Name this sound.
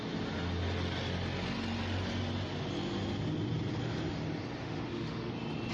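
engine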